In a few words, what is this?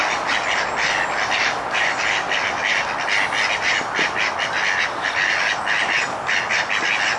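duck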